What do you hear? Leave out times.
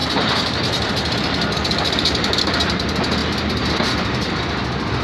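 Passenger train pulling out of a station, heard from its own coach: a steady rumble and clatter of the wheels on the rails and points.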